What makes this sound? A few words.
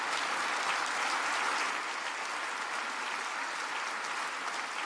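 applause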